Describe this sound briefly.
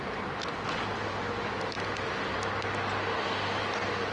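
Terex hydraulic excavator's diesel engine running steadily as its sorting grab works through the roof beams, with scattered sharp cracks and knocks of timber.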